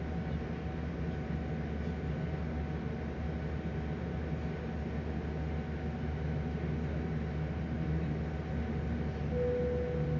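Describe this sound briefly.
Steady cabin noise of a jet airliner taxiing, its engines running at low thrust with a constant low hum and a faint steady whine.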